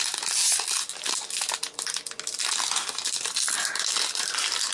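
Foil Magic: The Gathering collector booster pack wrapper crinkling and crackling as it is torn open by hand, a wrapper whose seal sticks as if glued shut.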